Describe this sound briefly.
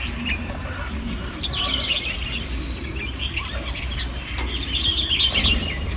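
Small birds chirping: many short, high chirps overlapping throughout over a low background rumble.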